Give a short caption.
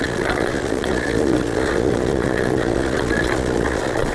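Mountain bike riding fast down a dirt and gravel singletrack.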